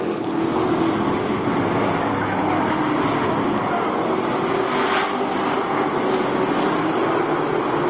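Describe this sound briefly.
A pack of race trucks' engines running at speed around a short oval, the engine notes rising and falling as the trucks pass by and go into and out of the turns.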